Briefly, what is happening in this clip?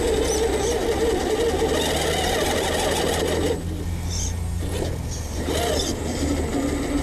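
Axial SCX10 III Gladiator RC crawler's Holmes Hobbies Crawlmaster motor and geared drivetrain whining, rising and falling with the throttle as the truck works its way up a rock ledge.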